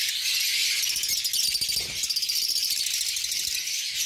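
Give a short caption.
A cage full of lovebirds chattering: a dense, continuous mass of shrill chirps and squeaks.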